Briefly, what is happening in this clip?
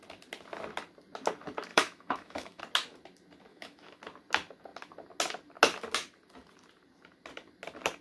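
Twist ties on a toy figure's packaging snapping one after another: a long, irregular run of sharp snaps and clicks, with plastic packaging rustling between them.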